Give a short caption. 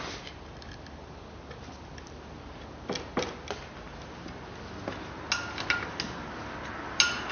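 Scattered metallic clinks and light knocks of hand tools being handled on and around a bare car engine block, a few of them ringing briefly.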